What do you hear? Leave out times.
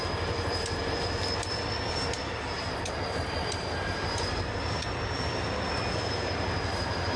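Two diesel locomotives running, a steady low engine drone, as they roll along curved track with the steel wheel flanges squealing in high, wavering tones.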